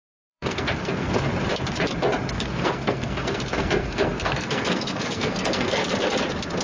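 Heavy rain pelting a car's windshield and roof, heard from inside the moving car, a dense hiss with many sharp hits. It starts suddenly just under half a second in.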